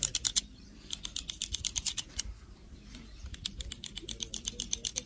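Manual hand clippers snipping hair, a fast run of metal clicks at about ten a second as the handles are squeezed, in three bursts with short pauses between.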